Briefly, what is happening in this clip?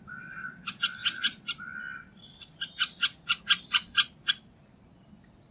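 Middle spotted woodpecker pecking at a wooden feeder.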